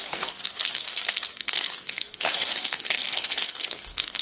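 Plastic packaging crinkling and rustling as the phone's accessories are handled, in a dense run of crackly rustles with a brief pause about two seconds in.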